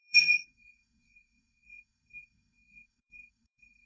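A bell struck once, about a third of a second in, that keeps ringing in a single high tone, pulsing about twice a second as it slowly fades. It is the bell that opens a moment of silence for meditation.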